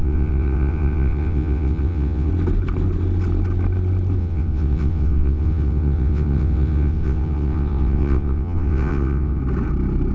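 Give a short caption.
Briggs & Stratton LO206 single-cylinder four-stroke kart engine heard onboard at racing speed, its revs climbing and falling several times as the kart accelerates and slows for corners.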